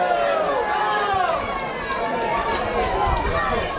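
Several players' voices shouting and calling to each other across the pitch during play, overlapping, with long rising and falling calls.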